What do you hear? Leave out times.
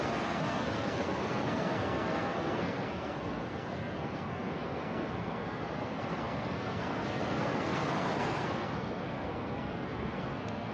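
Sea surf breaking and washing up a beach in a steady roar that swells and eases as each wave comes in.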